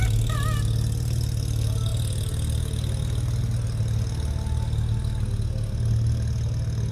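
BMW E28 M535i's straight-six engine running steadily at low revs as the car rolls off slowly, with a deep even drone.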